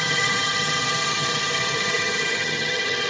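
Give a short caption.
Hitachi Seiki VS-50 CNC vertical machining center face-milling metal: the spindle and cutter run at a steady speed through the cut, giving a steady whine of several held tones over a rough cutting noise.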